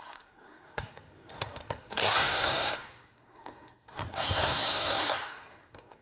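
DeWalt cordless drill spinning a deep-well socket on the rocker box bolts of a motorcycle cylinder head. It runs in two bursts of about a second each, and the first is louder with a sharp start. A few light clicks of the socket being fitted come before them.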